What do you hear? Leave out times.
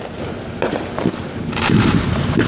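Aerial fireworks display.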